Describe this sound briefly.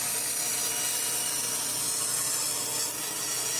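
Bandsaw running and cutting through a board of Morado (Bolivian rosewood).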